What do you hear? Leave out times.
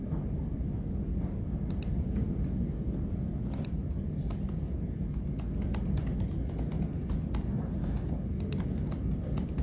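Computer keyboard typing.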